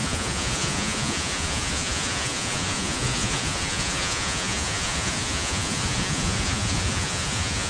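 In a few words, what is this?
rain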